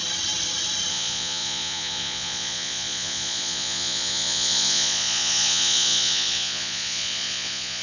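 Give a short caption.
Small electric RC model airplane with coaxial counter-rotating propellers, its motors and props whining steadily.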